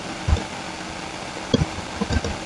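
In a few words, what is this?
computer mouse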